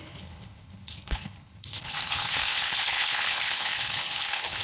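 Tempering in an iron kadai: broken dried red chillies frying in hot groundnut oil with urad dal and mustard seeds. There is one sharp click about a second in, then a steady sizzle starts about two seconds in.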